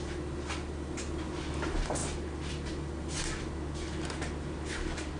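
Steady low background hum with scattered brief, soft hissing rustles and a couple of faint clicks.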